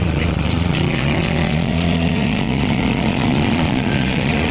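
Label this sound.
motor scooter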